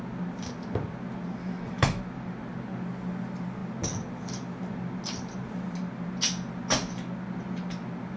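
Casino chips clicking against one another as they are picked up, stacked and moved on a craps table layout: about a dozen short sharp clicks, the loudest about one and a half seconds in, over a steady low hum.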